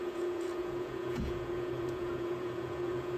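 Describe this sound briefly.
Steady hum and hiss.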